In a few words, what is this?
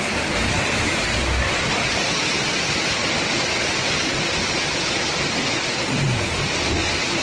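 water cascade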